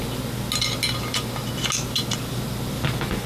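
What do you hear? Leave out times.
Light, irregular metallic clicks and clinks of a Glock 17's steel slide and its small internal parts being handled and fitted back together by hand.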